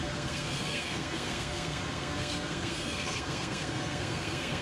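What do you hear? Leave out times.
Shoe finishing machine running steadily as its naumkeag sanding head scuffs the old finish off the bottom of a leather shoe sole.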